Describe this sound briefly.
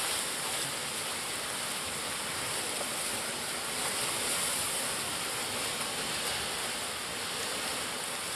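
Sea surf breaking and washing against rocks: a steady rush of waves.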